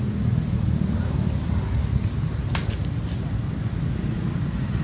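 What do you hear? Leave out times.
Steady low rumble of background noise.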